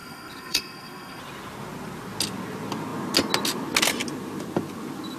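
Optical fibre cleaver being worked by hand: two sharp clicks, about a second and a half and three seconds in, with a few fainter clicks and handling noise around them, as its clamps and lid are snapped shut on the fibre.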